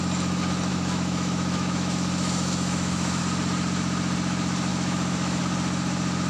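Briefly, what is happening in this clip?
Heavy machinery engine idling steadily, a constant low drone that does not change speed.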